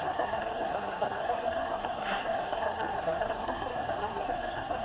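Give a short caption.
John Deere 5065E tractor's three-cylinder diesel idling steadily while it holds the mower up on the three-point hitch. A few light clicks.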